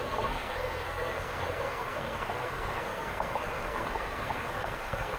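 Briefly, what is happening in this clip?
Steady forest background hiss with a faint, fast-pulsing high insect trill and scattered small ticks.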